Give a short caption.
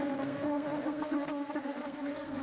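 A honeybee colony buzzing in an opened wooden hive box.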